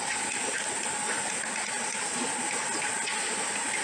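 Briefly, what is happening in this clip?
Stream water rushing.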